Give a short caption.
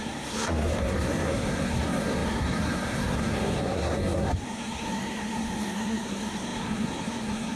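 HART 6-gallon stainless steel wet/dry shop vac running, its floor nozzle sucking dirt off car floor carpet: a steady motor whine over a rush of air.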